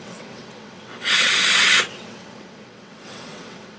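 Vaping on an e-cigarette: a loud airy hiss about a second in, lasting under a second, then a fainter breathy hiss about three seconds in as a cloud of vapor is blown out.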